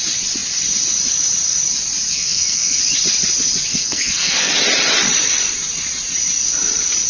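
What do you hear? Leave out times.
Steady, high-pitched chorus of insects.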